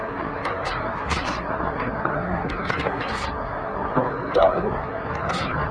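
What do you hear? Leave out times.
Heavy rain pouring down onto a river surface: a steady hiss with scattered sharper ticks of large drops.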